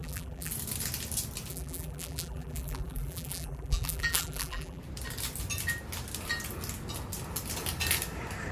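Plastic wrapper of a mini KitKat crinkling and crackling as it is opened by hand, in a run of short, irregular crackles.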